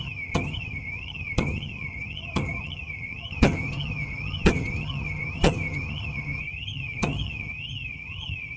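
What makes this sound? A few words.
car alarm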